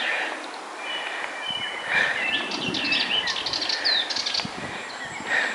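Wild songbirds singing in woodland: a few thin, high, held whistles, then a quick, busy run of chirps and sweeping notes. Soft low thumps sound underneath midway.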